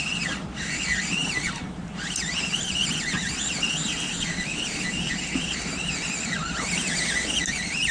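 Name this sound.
fishing reel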